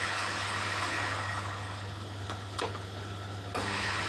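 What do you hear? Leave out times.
Myford Super 7 lathe switched on with a click and running steadily with a motor whine and a low hum.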